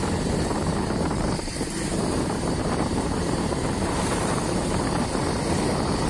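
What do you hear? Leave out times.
Bajaj Pulsar 150 BS6's single-cylinder engine running steadily while the motorcycle is ridden at about 30–45 km/h, mixed with wind and road noise on the handlebar-mounted microphone.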